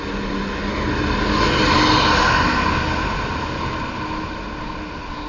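Coach bus driving past: its engine hum and tyre noise swell to a peak about two seconds in, then fade away.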